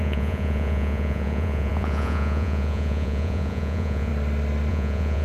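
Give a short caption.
Honda CBR1100XX Super Blackbird's inline-four engine idling steadily while the bike stands still.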